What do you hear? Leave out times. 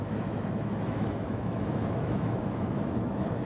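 Wind noise on the microphone.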